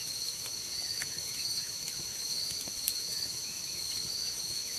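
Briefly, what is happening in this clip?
Campfire burned down to glowing embers and small flames, giving scattered sharp crackles and pops over a steady, high-pitched chorus of night insects chirping in an even pulse.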